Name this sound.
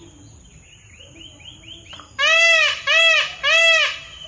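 peacock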